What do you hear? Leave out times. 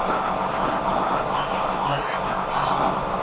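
Steady bush ambience at a waterhole: an even, dense hiss with scattered short bird chirps throughout.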